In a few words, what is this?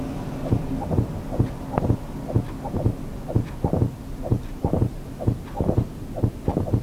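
soundtrack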